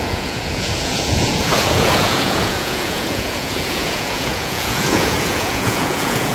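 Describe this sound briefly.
Small waves lapping and washing over sand in shallow seawater at the shoreline.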